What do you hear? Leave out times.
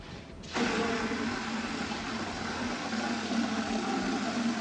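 Two light clicks.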